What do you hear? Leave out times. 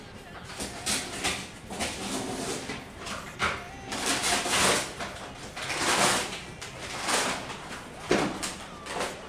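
A cardboard shipping box is being opened by hand, with its packing tape and cardboard torn and its brown paper padding rustled and crumpled.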